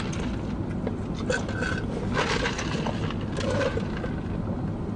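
A man drinking from a large paper fountain-drink cup, with a few short gulping and liquid-moving sounds spread through, over a steady low background hum.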